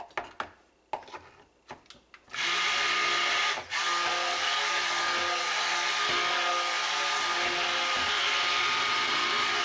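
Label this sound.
stick blender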